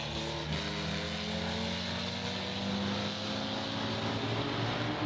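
Several super banger race cars, mostly 3-litre, running hard around the oval together, their engine notes overlapping, some rising and others falling as the cars accelerate and back off. Very noisy.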